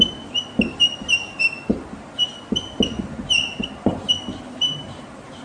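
Whiteboard marker squeaking while writing: a string of short, high squeaks, one per stroke, with soft taps of the marker tip. They thin out about five seconds in.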